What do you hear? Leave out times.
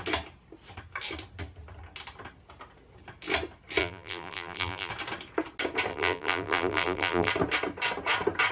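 Rapid, even metallic clicking of hand tools working the pressure switch loose from an air compressor, in long runs with short breaks.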